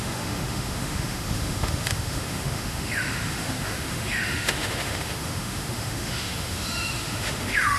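Outdoor ambience: a steady low rumble of distant traffic, with three short calls that slide down in pitch, typical of birds, about three, four and seven and a half seconds in.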